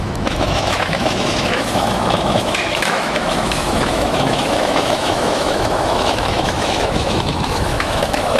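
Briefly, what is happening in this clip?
Skateboard wheels rolling on concrete, a steady rumble, with a few sharp clacks of the board.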